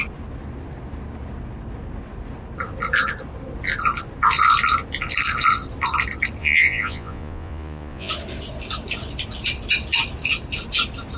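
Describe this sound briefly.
Wire balloon whisk scraping and clicking against a white bowl in three bursts of quick strokes, mixing cream cheese and sugar with milk for cream cheese foam.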